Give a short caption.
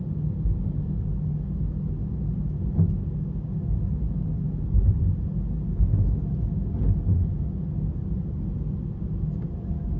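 Cabin noise of an Airbus A319 airliner on the ground: a steady low rumble from the engines and airframe, with a few short thumps along the way.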